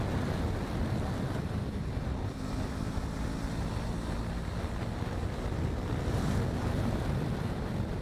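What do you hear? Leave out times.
Wind buffeting the microphone over a first-generation Yamaha R3's parallel-twin engine running at road speed. The engine's pitch climbs a few times as it accelerates.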